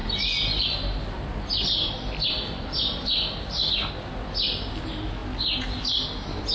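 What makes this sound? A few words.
bird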